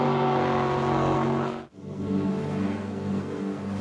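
Offshore racing catamaran's engines running at high revs, a steady many-toned drone. It cuts off abruptly about two seconds in, followed by a quieter, rougher sound.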